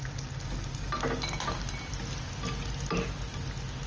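Small wet anchovies sizzling steadily as they fry in oil in a wok. A plastic slotted spatula scoops the cooked fish out, giving three short clacks against the pan partway through.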